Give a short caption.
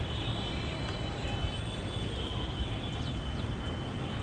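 Steady outdoor background noise: a low rumble with a few thin, high steady tones above it.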